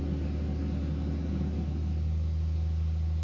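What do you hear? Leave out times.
Heil garbage truck's engine running steadily at raised revs, a deep drone.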